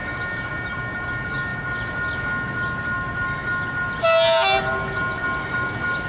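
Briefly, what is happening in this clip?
Approaching diesel locomotive horn.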